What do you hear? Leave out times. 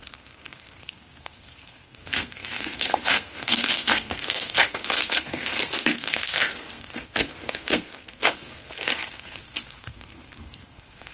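Hands squishing, poking and kneading a large mound of glossy slime: irregular bursts of sticky crackling and popping clicks as the slime is pressed and air pockets squeeze out.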